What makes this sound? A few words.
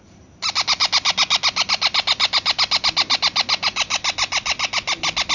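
parrot chick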